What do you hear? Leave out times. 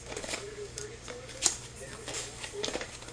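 Cardboard trading-card boxes being handled and set down: scattered taps, clicks and light rustles of the thin card packaging, over a steady low hum.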